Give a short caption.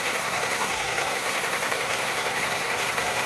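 Tractor engine running steadily with a rattly, knocking clatter while driving a tractor-mounted branch logger. The low rumble drops away and comes back several times.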